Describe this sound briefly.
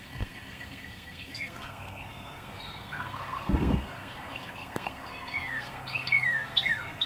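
Wild turkey gobbling a couple of times amid a dawn chorus of songbirds, which sing runs of quick, falling whistled notes.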